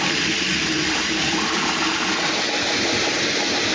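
Bambu Lab A1 Mini 3D printer running mid-print, a steady whoosh that is mostly its cooling fan, over motor hum. Partway through it gives way to the full-size Bambu Lab A1 printing, a similar steady noise with the fan less prominent.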